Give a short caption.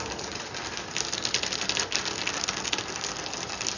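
Dense, irregular pattering of falling drops, many small clicks over a steady hiss.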